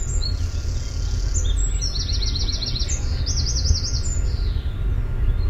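A small bird singing: quick runs of high chirps, with a trill of rapidly repeated notes about two seconds in and a run of falling notes a little after three seconds, stopping about four seconds in. A steady low rumble lies underneath throughout.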